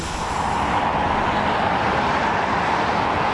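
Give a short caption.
Street traffic.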